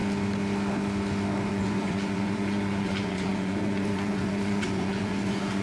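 A steady low electrical hum, like mains hum from a sound system, with faint scattered ticks and clicks.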